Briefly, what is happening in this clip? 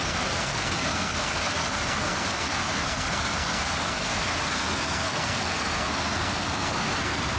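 Small waterfall pouring over a low rock ledge into a shallow pond: a steady rush of falling water.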